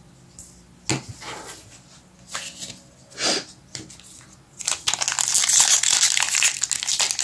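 A Magic: The Gathering booster pack's foil wrapper crinkling and tearing as it is ripped open by hand. A few faint rustles come first, and the dense crackling starts about five seconds in.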